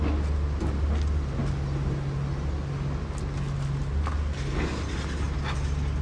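Steady low engine drone of a motor running nearby, without speech; its low bands shift slightly about a second in.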